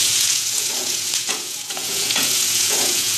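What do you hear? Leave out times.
Sliced onions sizzling as they fry in oil in a pan, with a spatula stirring them and scraping against the pan several times.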